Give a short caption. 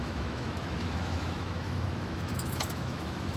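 Steady low traffic rumble.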